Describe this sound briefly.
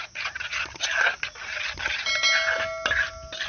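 Metal spoon stirring cassava flour and cold water in an aluminium bowl: a quick run of clinks and scrapes against the metal.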